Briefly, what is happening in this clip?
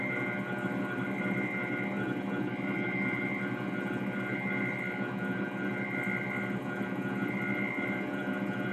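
Light Machines benchtop CNC lathe running a turning program.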